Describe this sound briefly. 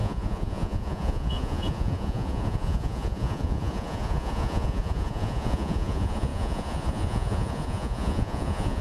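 Motorcycle riding at road speed heard from a helmet-mounted action camera: steady wind rushing over the microphone, with the bike's engine running underneath.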